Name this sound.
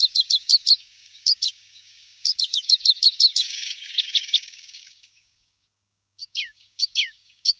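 songbird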